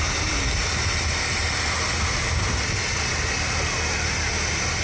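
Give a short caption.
The tipper pump of an RC dump truck whines steadily as it raises the loaded bed on its hydraulic ram to dump mud.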